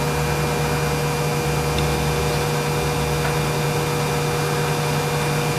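Steady electrical mains hum over faint room hiss, with no speech.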